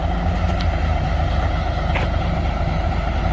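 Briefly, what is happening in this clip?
Heavy diesel engine running steadily at low speed while the vehicle or machine is slowly manoeuvred into position.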